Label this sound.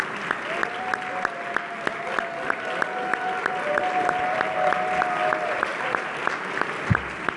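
applause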